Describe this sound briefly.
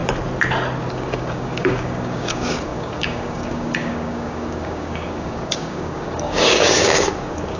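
Close-miked eating sounds: wet chewing and sharp mouth clicks.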